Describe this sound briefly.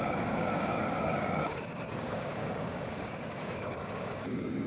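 An engine running steadily, its pitch drifting slowly up and down, with the sound changing abruptly several times.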